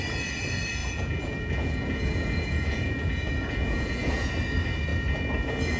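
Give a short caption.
Train cars rolling past with a steady low rumble, their wheels squealing against the rails in a high-pitched squeal that swells and fades.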